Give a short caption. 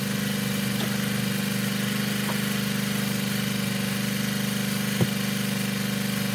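Wood-Mizer LX150 portable band sawmill: its engine idles.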